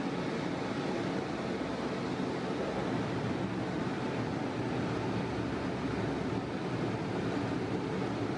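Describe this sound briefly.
Istobal M'Start rollover car wash gantry in operation.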